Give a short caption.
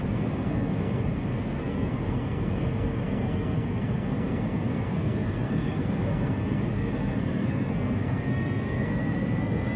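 Airbus A319 cabin noise on descent, heard from a window seat beside the engine: a steady dense rumble of engine and airflow.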